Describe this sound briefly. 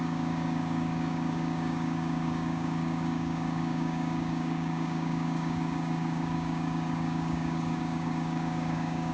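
1974 Grove TMS300 truck crane's engine running at a steady, even speed with no revving while the operator works the crane.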